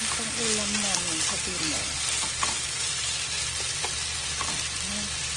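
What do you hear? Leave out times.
Raw chicken pieces sizzling in hot oil with garlic and ginger in a nonstick pan, stirred with chopsticks that tap lightly against the pan now and then.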